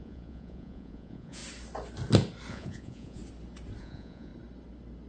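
Hands handling craft materials: a short rustle about one and a half seconds in, then a single sharp knock, like a plastic tool set down on a cutting mat, and a few faint small clicks after.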